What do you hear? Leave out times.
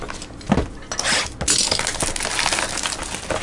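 Trading-card packaging being handled and torn open: repeated bursts of ripping and rustling.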